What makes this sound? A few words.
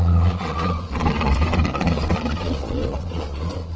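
car engine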